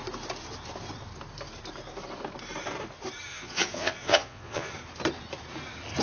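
Scattered hard plastic clicks and knocks as a car airbox is pushed and worked into place by hand, the sharpest knock about four seconds in.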